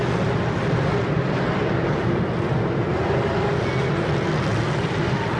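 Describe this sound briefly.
Engines of many demolition derby cars running together in a loud, steady din, with no single crash standing out.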